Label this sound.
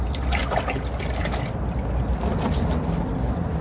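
ambience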